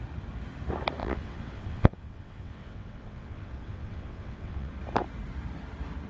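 Double-stack intermodal freight train rolling past: a steady low rumble, with two brief high squeals about a second and a half and five seconds in, and one sharp click about two seconds in.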